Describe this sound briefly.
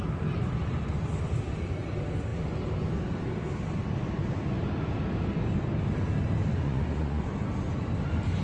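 Steady low rumble of an indoor amusement park, with indistinct voices in the background.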